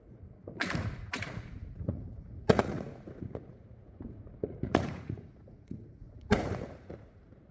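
Zombie Fireworks' "Webs" firing aerial bursts: six sharp bangs, irregularly spaced half a second to two seconds apart, each trailing off briefly, with fainter crackles between them.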